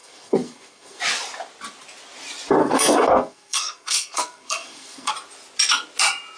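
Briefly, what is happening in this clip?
Scattered metallic clinks and knocks from hands working at a vintage lathe's spindle and cone pulley.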